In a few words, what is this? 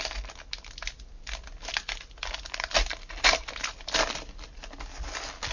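card pack wrapper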